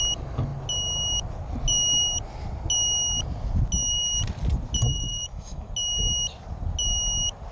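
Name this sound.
drone beeper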